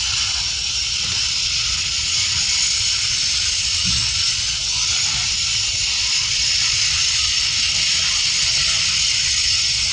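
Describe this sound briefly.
Steady background hiss.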